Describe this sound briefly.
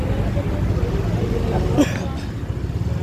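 Wind rumbling on the microphone of a camera riding on a moving bicycle, over road traffic noise.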